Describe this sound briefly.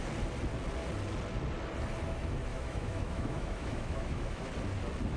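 Jet engines of the Lockheed XV-4 Hummingbird running: a steady, dense rushing roar with faint steady tones underneath.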